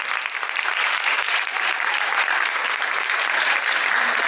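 Audience applauding with dense, steady clapping at the end of a lecture.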